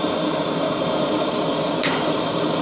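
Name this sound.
gas torch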